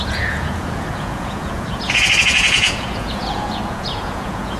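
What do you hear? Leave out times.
Eurasian magpie chattering.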